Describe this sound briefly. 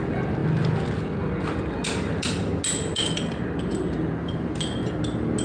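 Sharp metallic knocks, each with a short ring.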